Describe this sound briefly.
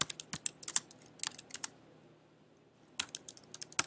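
Typing on a computer keyboard: quick runs of key clicks.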